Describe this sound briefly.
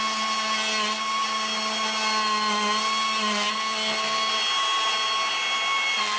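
Powered surgical bone saw running with a steady whine as it cuts through the scapula at the stalk of an osteochondroma.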